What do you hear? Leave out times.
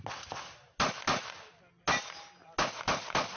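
Rapid semi-automatic pistol fire in a practical shooting stage: shots come in quick pairs and short strings, separated by brief pauses as the shooter moves between targets.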